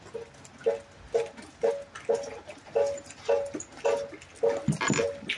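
Water dripping steadily into a bucket, about two drips a second, each a short ringing plink at the same pitch. A brief rush of noise sounds at the start, and a couple of heavier drops knock near the end.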